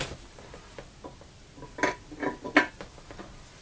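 Soldering iron being lifted out of its metal stand, clattering against the holder: a light knock just after the start, then three sharper clinks about two to three seconds in, the last the loudest.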